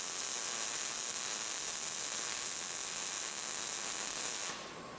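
MIG welding arc running steadily as a pass is laid in a horizontal V-groove joint in steel plate. The arc stops about four and a half seconds in, leaving only faint room noise.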